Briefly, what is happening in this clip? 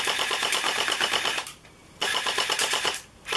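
Electric gel-ball blaster firing on full auto: a rapid, even rattle of shots in about six bursts.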